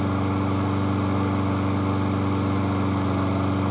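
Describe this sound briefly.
Honda-engined walk-behind lawn mower running steadily.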